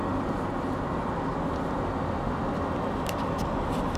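Steady road and engine noise heard inside a moving car's cabin, an even low rumble, with a few faint light clicks about three seconds in.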